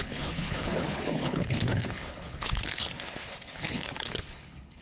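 Plastic bag of soft-plastic fishing baits crinkling and rustling as it is handled, with a few sharp crackles later on. A louder dull thump comes about two seconds in.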